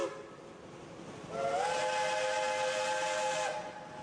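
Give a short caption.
Steam locomotive chime whistle blowing four long blasts, several notes sounding together as a chord, the pitch wavering now and then, over a hiss of steam.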